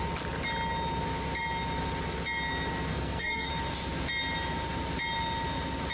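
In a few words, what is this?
diesel locomotive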